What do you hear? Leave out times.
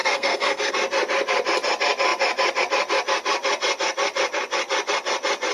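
Spirit box (a scanning radio) sweeping through stations.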